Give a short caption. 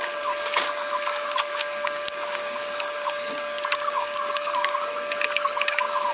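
Irregular light clicks and clinks of hand tools working on metal, over a steady hum.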